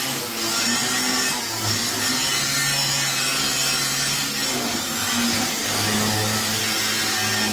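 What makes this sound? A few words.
power tool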